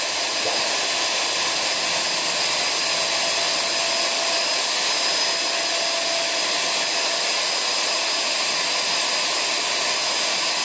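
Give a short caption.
Corded hand-held electric paddle mixer running steadily in a bucket of paint, its motor giving a constant whine over a whirring hum while it stirs paint thinned with water.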